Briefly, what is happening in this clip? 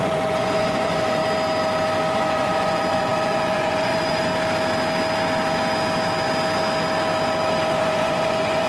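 Steady engine and rotor noise heard from on board a helicopter in flight: an even rushing hum with a constant high whine that does not change.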